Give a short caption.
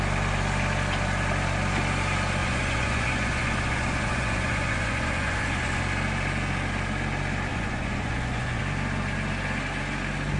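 Compact tractor engine running steadily as the tractor drives up on pallet forks and lifts a loaded pallet.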